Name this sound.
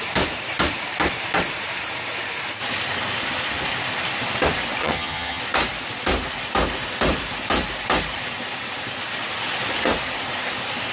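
chopping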